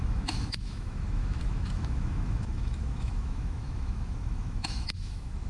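Sharp snaps from a silenced Socom Mk23 airsoft pistol's shots and its BBs striking a paper target, in two close pairs, one about half a second in and one near the end, with a few fainter ticks between. A steady low wind rumble on the microphone runs underneath.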